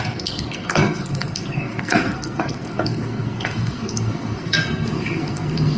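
Irregular drips, plops and sharp clinks as jelly cubes and liquid drop into a glass serving bowl of custard and ice cubes, about eight separate hits, the loudest about two seconds in.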